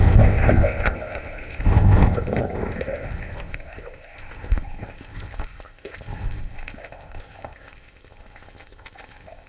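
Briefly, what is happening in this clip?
Water rushing and sloshing against an underwater camera during a snorkel dive.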